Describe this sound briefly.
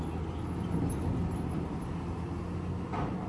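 Heavy Volvo truck's diesel engine running steadily at low revs.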